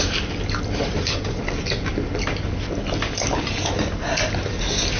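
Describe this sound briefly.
Fingers mixing and scooping a wet salad on ceramic dishes: scattered small clicks and scrapes against the plate and bowl, with soft sounds of eating by hand.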